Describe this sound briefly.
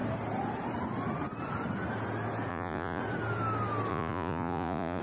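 Emergency vehicle siren wailing over traffic noise.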